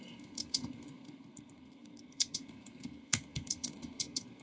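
Typing on a computer keyboard: a quick, irregular run of single keystroke clicks.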